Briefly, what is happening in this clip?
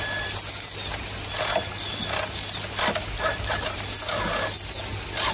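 An MST radio-controlled rock crawler's small electric motor and gears whirring steadily as it creeps over wet rock.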